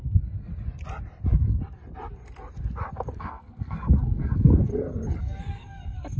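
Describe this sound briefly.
Dogs giving short barks and whines.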